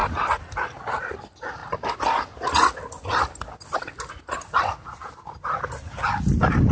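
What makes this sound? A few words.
dog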